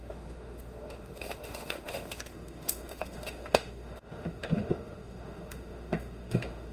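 Small packet of ganache mix being opened and handled: crinkly rustling with several sharp clicks and taps, the loudest a little under four seconds in.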